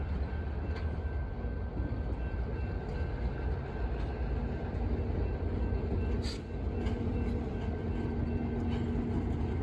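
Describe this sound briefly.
Vintage passenger coaches rolling slowly past: a steady rumble of wheels on rail.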